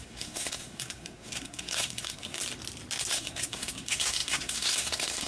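Small clear plastic jewelry packet crinkling as it is handled and opened, with irregular crackles that grow busier and louder from about one and a half seconds in.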